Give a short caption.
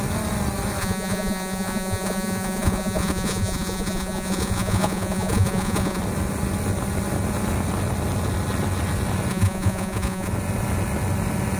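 XK Detect X380 quadcopter's brushless motors and propellers whining steadily, heard from the camera mounted on the drone itself. The pitch of the whine shifts a couple of times as the motors change speed.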